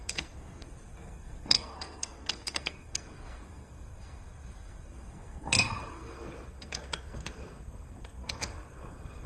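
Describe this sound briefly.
Scattered clicks, taps and clinks of hand tools and small metal parts handled on a bench while working on a two-stroke dirt bike cylinder and its power valve.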